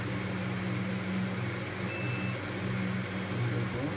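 Steady low machine hum with a faint hiss behind it, and a short high beep about two seconds in.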